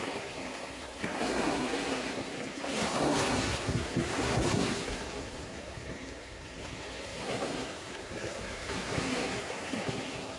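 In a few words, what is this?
waves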